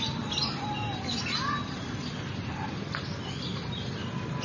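Small birds chirping and tweeting in short, scattered calls over a steady low background noise.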